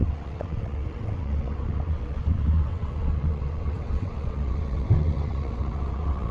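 Steady engine idling under a low rumble of wind buffeting the microphone.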